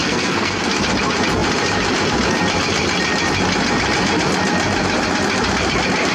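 A motor running with a fast, steady rattle.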